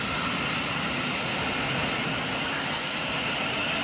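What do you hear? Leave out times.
Thameslink Class 700 electric multiple unit (a Siemens Desiro City) moving at the platform.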